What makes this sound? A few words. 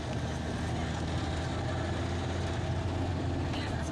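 car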